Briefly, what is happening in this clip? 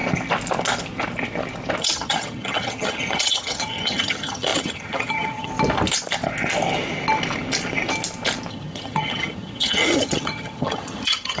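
Close-miked eating of cold chewy jjolmyeon noodles topped with crispy fried bits: a few longer slurps of noodles, and wet chewing broken by many short sharp clicks and crunches.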